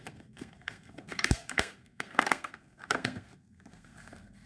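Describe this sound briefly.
Clear plastic packaging crackling and crinkling as it is pried apart by hand, with sharp snaps of the stiff plastic.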